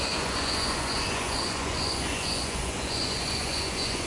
Gaoraoping, Fuxing Dist., Taoyuan City - Mountain road
Mountain road, The sound of birds, Traffic sound, Zoom H2n MS+XY
Taoyuan City, Taiwan, 14 August 2017